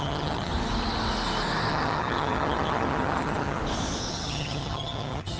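Go-kart running at speed, heard from onboard: a steady, noisy drone that swells toward the middle and breaks off suddenly near the end.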